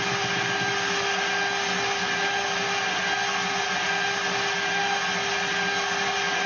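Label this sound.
CNC mill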